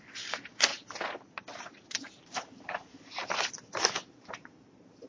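An irregular run of short scratchy rustling and crinkling noises, about a dozen in quick succession, stopping about four and a half seconds in.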